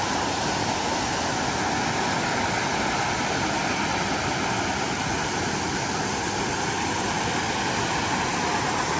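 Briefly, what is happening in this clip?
A river rushing steadily over rock ledges and small rapids, as a constant, even roar of moving water.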